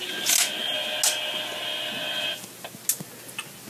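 Two sharp clicks a little over half a second apart as a small handheld radio is handled, over a faint steady high whine that cuts off about two and a half seconds in; a few fainter clicks follow.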